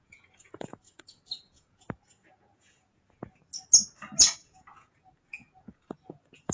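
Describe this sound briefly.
Baby macaque calling.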